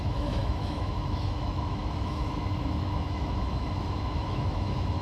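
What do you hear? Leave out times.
Cabin noise inside a Kawasaki–CSR Sifang C151B electric train running on elevated track: a steady rumble of wheels on rail.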